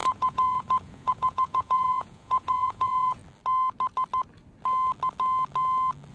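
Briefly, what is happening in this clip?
Morse code sent by hand on a straight key, heard as the FOXX-3 QRP transceiver's sidetone: a single steady beep switching on and off in uneven dots and dashes while the 20-metre crystal-controlled rig transmits.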